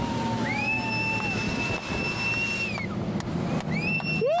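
Several long horn blasts at different pitches over the low running of a motorboat engine. A higher blast sounds from about half a second to three seconds in, a shorter one near four seconds, and a loud, lower blast starts just before the end.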